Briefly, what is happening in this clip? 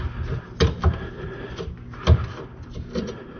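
Scattered light clicks and taps, with a few sharper knocks, of hand work with a Phillips screwdriver on the screws that hold a dishwasher in place.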